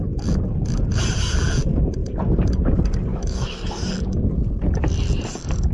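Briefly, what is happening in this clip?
Wind rumbling on the microphone.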